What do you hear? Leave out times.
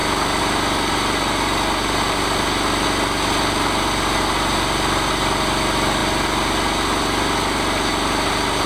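Engine of a chainsaw milling machine running steadily.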